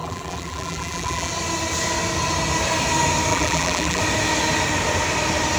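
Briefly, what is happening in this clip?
KCIC400AF high-speed electric train running past at speed.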